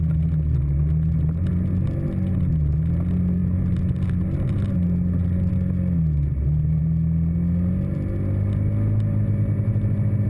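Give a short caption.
ATV engine running under way, loud and steady, its note dipping and picking back up several times as the throttle eases and opens again.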